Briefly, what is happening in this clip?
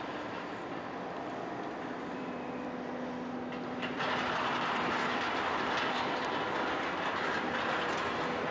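Heavy demolition excavator at work: its diesel engine runs steadily under a constant clatter of demolition debris.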